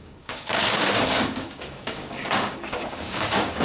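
Plastic PEX water tubing being pulled through holes drilled in wall framing, rubbing and scraping in uneven pulls: a long scrape about half a second in, then shorter ones near the end.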